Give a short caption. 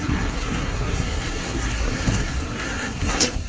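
Mountain bike riding down a dry, rocky dirt trail: tyres rolling over dirt and loose stones, with frequent clicks and knocks from the bike and a low wind rumble on the microphone.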